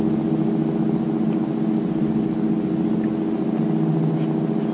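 Steady drone of a boat engine running at a constant speed, a low hum made of a few even tones.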